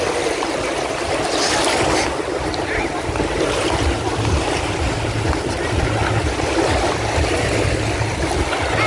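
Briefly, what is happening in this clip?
Small Adriatic Sea waves washing onto a sandy shore.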